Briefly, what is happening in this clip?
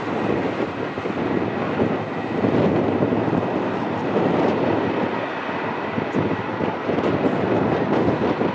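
Boeing 737-800's CFM56 jet engines running as the airliner lines up on the runway for takeoff.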